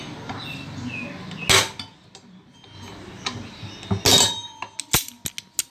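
Two sharp metal bangs about two and a half seconds apart, then a quick run of light metallic clicks, as hand tools work on the steel drive pulley of a washing machine, with locking pliers clamped on its hub to loosen the centre bolt.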